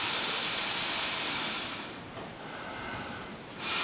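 A person blowing air by mouth into the valve of a vinyl inflatable toy. One long blow eases off about two seconds in, and after a short pause the next blow starts near the end.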